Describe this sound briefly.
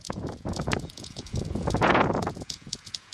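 Wind buffeting the microphone while a lit Cobra 6 firecracker's fuse burns.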